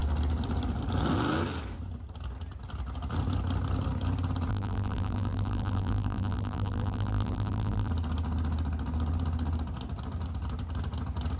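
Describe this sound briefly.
Car engine and exhaust running with a loud, steady low drone.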